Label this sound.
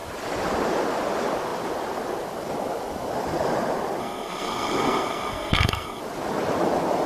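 waves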